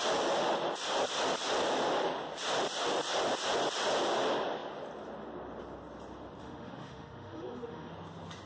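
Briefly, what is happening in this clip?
AR-15 rifles in .223 firing rapid strings of shots, several strings in a row, each string dying away in an echo.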